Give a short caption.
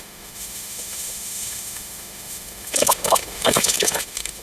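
Handling clicks and a faint steady hum.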